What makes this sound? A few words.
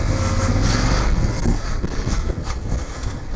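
motorcycle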